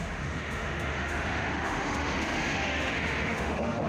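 Steady outdoor rushing noise over a low hum, swelling about three seconds in and easing off, with a brief knock near the end.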